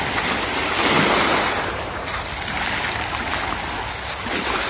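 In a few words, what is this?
ocean waves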